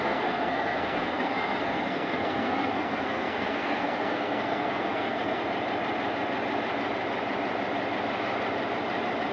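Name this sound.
diesel locomotive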